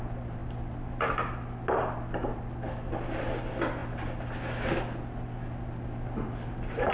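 A small cardboard box being opened and unpacked by hand: a few sharp knocks as the flaps and box are handled, soft rustling as paper packaging and the contents are pulled out, and a louder scuffing burst near the end.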